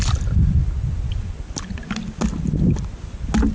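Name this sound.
club strike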